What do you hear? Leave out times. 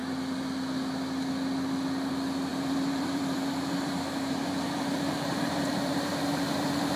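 Fendt tractor's diesel engine running steadily under load while pulling a reversible plough through the soil.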